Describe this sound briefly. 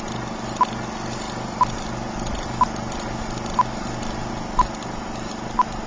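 Old film projector running with a steady rhythmic clatter and hiss, under a film-leader countdown.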